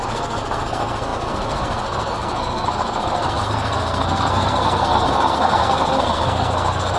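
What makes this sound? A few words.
truck engine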